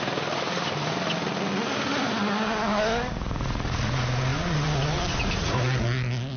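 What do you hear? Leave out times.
Rally cars at speed on gravel stages, engines revving hard with the pitch rising and falling through gear changes over tyre and gravel noise.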